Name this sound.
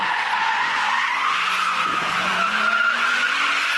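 car tyres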